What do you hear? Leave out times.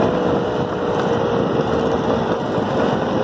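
Motorcycle engine running under way, its pitch climbing slowly and falling back several times as the throttle and gears change.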